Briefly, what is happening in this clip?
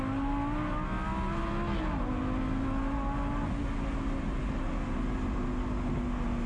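Lamborghini Gallardo's V10 engine heard from inside the cabin as the car is driven. The engine climbs in pitch and drops back several times as it accelerates and shifts through the gears.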